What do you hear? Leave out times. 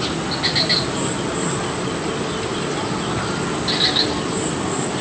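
Steady high-pitched insect drone, with short chirps scattered through it.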